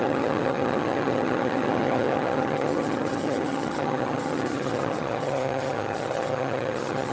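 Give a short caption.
Compressed-air touch-up spray gun hissing steadily as it sprays paint, over a steady mechanical hum.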